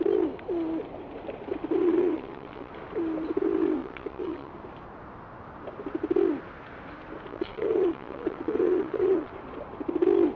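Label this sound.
pigeon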